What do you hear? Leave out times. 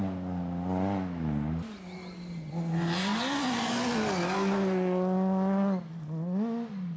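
Rally cars driving flat out on a gravel stage, one after another. Each engine revs hard, its pitch climbing and dropping through gear changes, and grows loud as the car goes by before fading away.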